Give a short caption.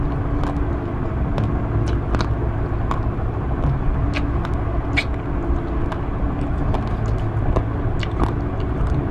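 Close-up chewing of basmati rice mixed with Milo, with many short sharp clicks of a metal spoon scraping and tapping against the bowl. These sound over a steady low rumble in the background.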